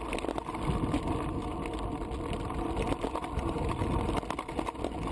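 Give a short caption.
2010 Specialized Stumpjumper Comp mountain bike running fast down a dry dirt and rock trail: tyres crunching over the ground and the bike rattling and clattering over bumps, over a steady rush of riding noise.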